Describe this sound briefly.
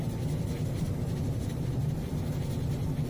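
6B graphite pencil shading back and forth on drawing paper: a faint, steady scratching.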